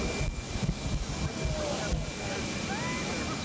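Steady jet aircraft engine noise on an airfield, with a few irregular low thumps in the first half.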